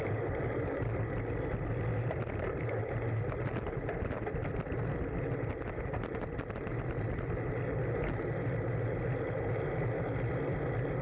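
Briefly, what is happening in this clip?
Steady wind and tyre noise from riding a bicycle along pavement, heard through the camera's microphone as a constant rumble with no break.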